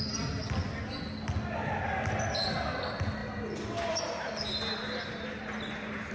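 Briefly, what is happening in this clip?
Live indoor basketball play in a gym: a basketball bouncing on the hardwood court, sneakers squeaking in short high chirps, and players' voices calling out, with a steady low hum underneath.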